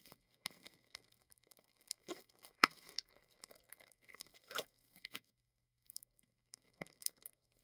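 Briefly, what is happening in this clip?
Slime being stretched and squished: sticky, wet clicks, pops and crackles at irregular intervals.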